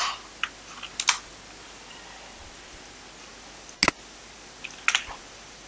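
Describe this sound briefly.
Computer keyboard typing in short, scattered bursts and mouse clicks.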